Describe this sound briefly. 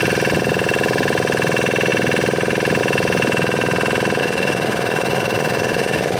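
A small fishing boat's engine running steadily while the boat is under way, its pitch and loudness holding even.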